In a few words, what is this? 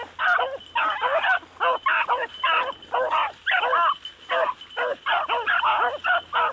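dog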